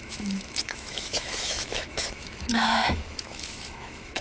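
Close-miked eating sounds of someone chewing and sucking on spicy chicken feet: small wet clicks and smacks, with one louder, short mouth sound a little past halfway.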